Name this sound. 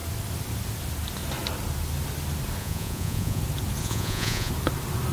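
paintbrush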